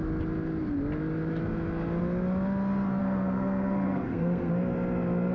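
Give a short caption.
Arctic Cat snowmobile engine running under way, its pitch rising and falling as the throttle opens and eases.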